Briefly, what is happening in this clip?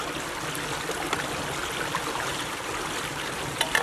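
Fast current of water rushing steadily through a field drainage ditch at a culvert being cleared of beaver-dam debris.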